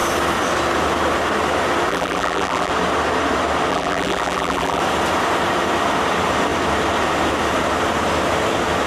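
InterCity 125 High Speed Train pulling slowly away from a station: a steady drone of its diesel power car engines mixed with running noise, heard from an open carriage window.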